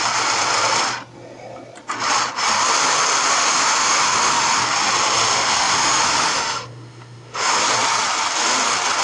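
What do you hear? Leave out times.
Electric motor and gear train of a Piko HO-scale BR 80 steam locomotive model running on test rails with gears just greased.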